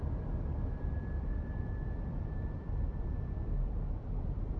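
Steady rushing cockpit noise of an Airbus A319 in flight, from airflow and engines. A thin, steady high tone sounds over it and stops about four seconds in.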